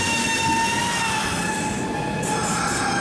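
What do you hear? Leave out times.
Kintetsu Kyoto Line electric train moving slowly past the platform: running noise under a steady high whine whose pitch slowly drops.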